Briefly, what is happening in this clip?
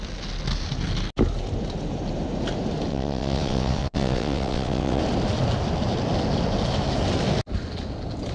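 Inline skate wheels rolling over street paving, with wind buffeting the microphone. The noise drops out for an instant several times.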